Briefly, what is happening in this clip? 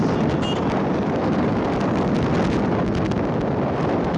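Steady wind rushing over the microphone of a camera on a moving motorcycle, with the bike's engine and tyre noise mixed in underneath.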